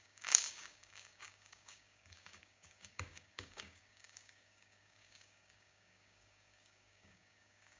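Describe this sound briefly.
Foam-bead slime squished and kneaded by hand: scattered crunchy crackling and popping from the foam beads.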